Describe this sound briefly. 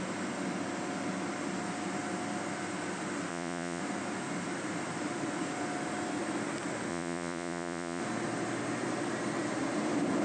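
Boeing 777-200ER's GE90 turbofan engines heard from inside the cabin beside the wing: a steady hum at taxi power.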